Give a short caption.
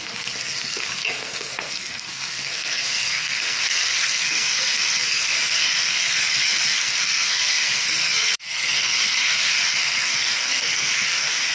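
Boiled banana flower sizzling in a metal pan of sautéed onions and green chillies while a wooden spatula stirs it round.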